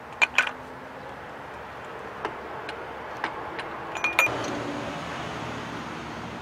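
Metal tools clicking and clinking on a front wheel hub's bearing lock nut: two sharp clicks about half a second in, single lighter ticks after, then a quick cluster of clicks near the middle. A steady hiss follows and slowly fades.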